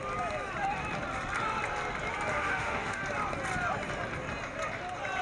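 Several voices shouting over one another on a football pitch, players and spectators calling out at once; the sound cuts off abruptly near the end.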